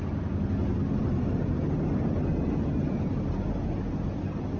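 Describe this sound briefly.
Steady low background rumble.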